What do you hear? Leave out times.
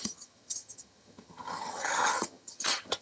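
Cardboard shipping box being opened by hand: rustling, scraping and tearing of cardboard and packing tape as the flaps are pulled open and a foam insert is lifted out, with a few sharp clicks.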